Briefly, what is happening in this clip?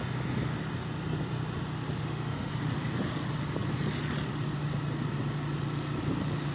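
Small commuter motorcycle's engine running steadily at cruising speed, heard from the rider's seat.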